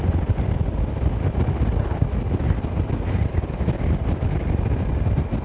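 KTM 990 SMT motorcycle riding at road speed: heavy wind buffeting on the microphone over the steady running of its V-twin engine.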